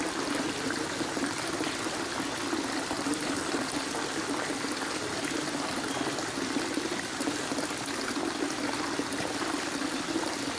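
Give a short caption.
Steady pouring and trickling of running water into a pond.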